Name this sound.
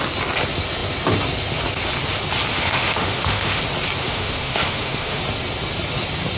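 plastic bag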